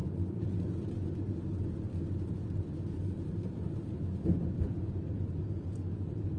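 Steady low rumble of a car on the move, engine and tyre noise heard from inside the cabin, with a single brief knock about four seconds in.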